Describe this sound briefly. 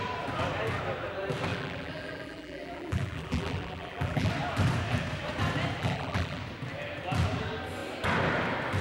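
Many voices chattering in a large sports hall, with repeated thuds of balls being kicked and bouncing on the court floor.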